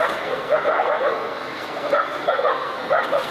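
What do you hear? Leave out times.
A dog whimpering and yipping in quick, short, high calls, over and over.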